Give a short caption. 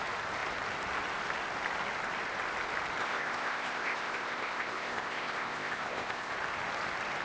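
Audience applauding the conductor before the symphony begins.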